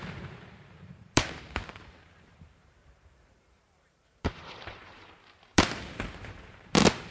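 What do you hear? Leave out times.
Daytime aerial fireworks.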